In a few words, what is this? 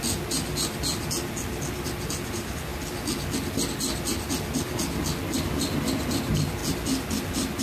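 safety razor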